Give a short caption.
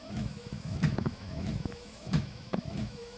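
Car windshield wipers running fast across a dry windshield, the rubber blades squeaking as they drag.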